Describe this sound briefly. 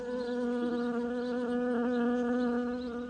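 Honeybees buzzing while foraging at flowering boxwood.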